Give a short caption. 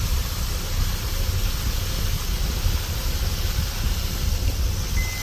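Steady hiss of a large fountain's water jet and spray falling back into its basin, with a low, uneven rumble underneath.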